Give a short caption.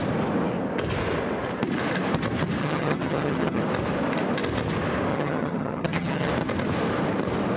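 Large aerial fireworks display.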